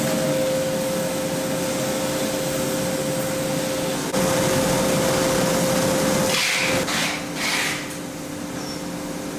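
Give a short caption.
Steady hum and whir of coffee-roasting machinery such as a running roaster's fans.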